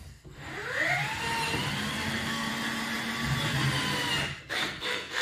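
Cordless drill-driver spinning up with a rising whine about half a second in, running steadily for about three seconds as it drives a black drywall screw through a skirting board, then stopping. A few knocks follow near the end.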